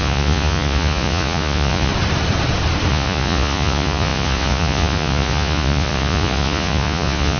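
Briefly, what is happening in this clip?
A steady, even hiss of noise spread across all pitches, with no changes, beats or events: a noise bed of the kind laid under subliminal recordings.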